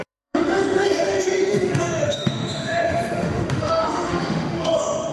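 Live indoor basketball game sound in a gym: the ball bouncing, players' voices, and many short, high sneaker squeaks on the hardwood floor. The sound cuts out completely for a moment just under half a second in.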